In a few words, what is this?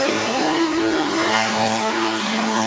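ship horn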